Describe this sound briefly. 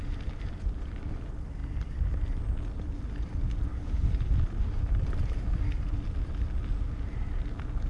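Mountain bike rolling fast over a gravel forest trail: steady wind rumble on the microphone with the crunch of tyres on gravel and scattered clicks and rattles from the bike over bumps.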